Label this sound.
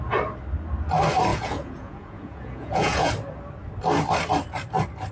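fabric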